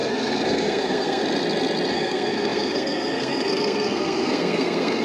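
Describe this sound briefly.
Diesel-engine sounds from the sound modules of 1/14-scale RC trucks and construction machines, running steadily over a constant din.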